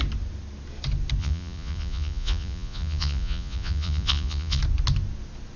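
Computer keyboard being typed on: a faint run of irregular key clicks that stops about five seconds in.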